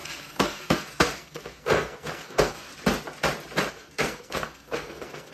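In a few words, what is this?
frying pan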